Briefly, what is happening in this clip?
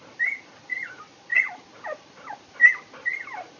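Nine-day-old golden retriever puppies squeaking and whimpering while nursing.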